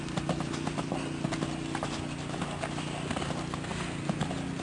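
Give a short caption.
Horse's hooves beating on the sandy dirt of an arena at a canter: a quick, uneven run of soft thuds.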